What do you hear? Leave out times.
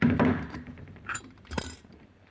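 Separate metal clinks and knocks as a centrifugal pump's impeller is levered off its shaft and the pump parts are handled on a workbench.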